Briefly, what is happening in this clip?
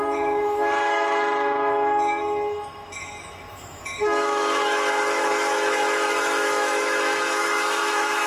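Norfolk Southern EMD SD70 diesel locomotive sounding its five-chime Nathan P5 air horn in two long blasts for a grade crossing.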